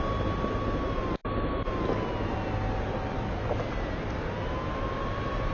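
A siren wailing slowly, its pitch rising, holding and falling, over a steady rumble, with a brief dropout in the sound about a second in.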